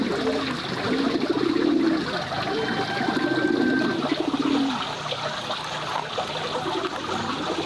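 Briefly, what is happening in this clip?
Steady rush of running water, trickling and splashing without a break.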